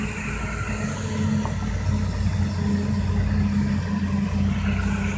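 Tractor's diesel engine running steadily as it pulls a silage trailer away across the field, a constant low drone.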